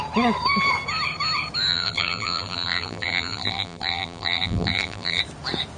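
Plush duck dog toy quacking over and over as a dog bites and squeezes it, in short calls a few times a second. There is one low thump about four and a half seconds in.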